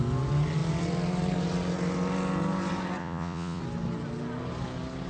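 Several autocross cars' engines revving hard on a dirt track, the pitch rising and falling with throttle and gear changes. The sound grows fainter over the last few seconds as the cars pull away.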